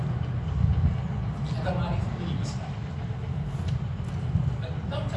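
A man speaking, heard over a steady, heavy low rumble.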